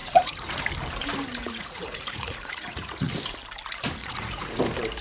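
Shallow meltwater sloshing and trickling around broken lake ice. There is a sharp knock at the start and a couple of dull knocks later on.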